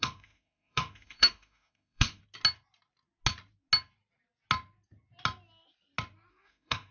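Blacksmith's hand hammer striking a red-hot steel bar on a small anvil: about eleven sharp metallic blows at a steady pace of roughly one and a half a second, each with a brief ring. This is hot forging of scrap steel.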